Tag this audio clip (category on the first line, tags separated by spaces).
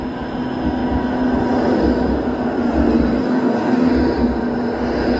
Sound effects > Vehicles
embedded-track tram moderate-speed